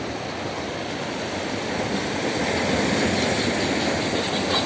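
Steady rushing of wind and sea on a rocky shore, growing louder about two seconds in, with faint high bird chirps in the second half.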